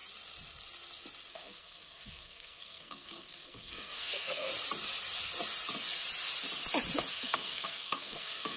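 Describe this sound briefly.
Chopped vegetables sizzling steadily in a kadhai.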